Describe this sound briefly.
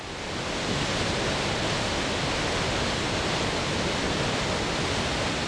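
Water rushing out under the open spillway gates of a hydroelectric dam and churning below them.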